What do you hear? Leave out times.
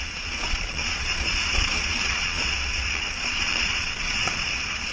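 Wind rushing and buffeting over a helmet-mounted GoPro Hero3 while windsurfing, a steady deep rumble with hiss. Short knocks and splashes come through at irregular moments as the board runs over chop.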